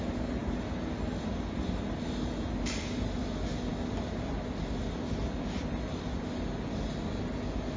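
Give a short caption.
A steady machine hum with an even hiss, unchanging throughout.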